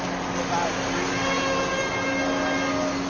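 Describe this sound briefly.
City street noise with a steady low hum throughout, like an idling engine.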